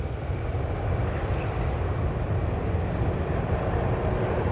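Steady low rumble of aircraft engines and airflow, like an airliner heard in flight, swelling a little in the first second and then holding level.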